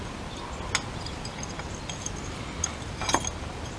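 A few faint clicks as a catch-can mounting bracket and its bolt are handled and lined up against the engine's cylinder head: one about a second in, then two close together near the end, the last the loudest.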